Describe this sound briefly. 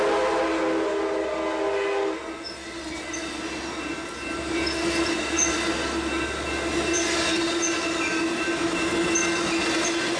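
Amtrak California passenger train approaching and passing: its locomotive horn sounds several blasts.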